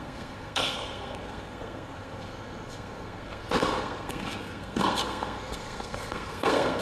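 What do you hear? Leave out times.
Tennis ball sounds on a hard court: a few light taps as the ball is bounced before serving.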